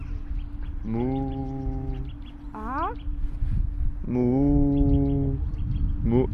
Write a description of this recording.
Blind russian girl navigates by sound